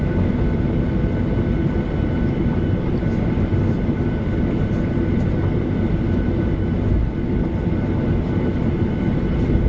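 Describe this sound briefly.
Cabin noise inside a Boeing 737 taxiing: the jet engines' steady rumble with several thin, steady whining tones over it, holding an even level with no rise in thrust.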